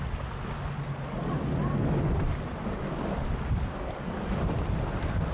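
Wind buffeting the microphone over the wash of inlet water, with a low rumble that swells briefly about one and a half seconds in.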